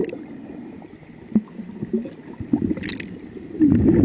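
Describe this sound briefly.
A diver's breathing heard underwater.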